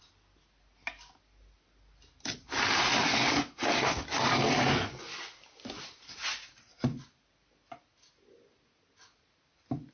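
Rubbing and scraping for about three seconds from parts of a disassembled chainsaw being handled, followed by several light knocks and clicks as the parts are moved and set down.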